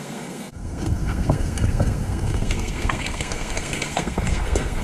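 A utensil stirring and mashing a fish-cake mixture in a glass mixing bowl, with scattered clicks of the utensil against the glass over a low rumble, starting suddenly about a second in.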